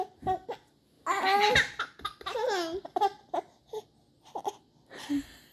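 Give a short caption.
A baby and a toddler laughing in several bouts, separated by short pauses.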